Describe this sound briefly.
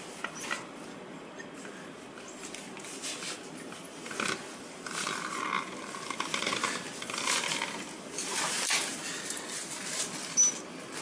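Rubber air-spring sleeve being worked down over a Range Rover front air strut by hand: rubbing and scraping with many sharp clicks.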